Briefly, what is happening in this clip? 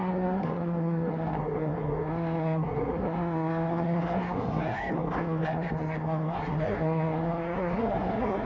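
A Fiat 126p's air-cooled two-cylinder engine driven hard on a gravel rally stage, heard from inside the car. The engine note climbs and drops again and again with throttle and gear, over scattered short clicks and rattles.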